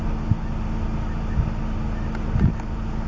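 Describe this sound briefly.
Car engine idling: a steady low hum and rumble.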